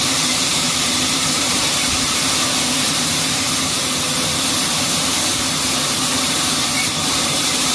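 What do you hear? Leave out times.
Horizontal band sawmill running and sawing through a teak log: a steady, loud hiss of the blade in the wood over a constant low machine hum.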